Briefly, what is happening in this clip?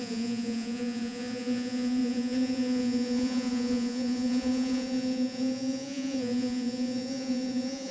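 TBS Discovery Pro quadcopter's motors and propellers running in flight, a loud steady buzzing hum heard from the drone's own camera.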